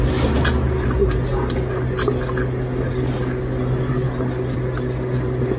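Close mouth sounds of someone eating shell-on shrimp: chewing and sucking at the shell and fingers, with a few sharp smacks or crunches, over a steady low hum.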